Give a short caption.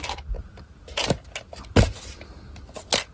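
A VHS cassette and its case being handled.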